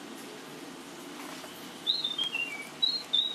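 A bird chirping: two short runs of high chirps, each stepping down in pitch, over a steady low background hum.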